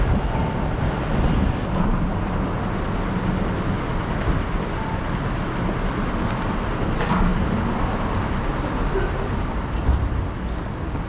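City street ambience: a steady rumble of road traffic, with a brief hiss about six and a half seconds in.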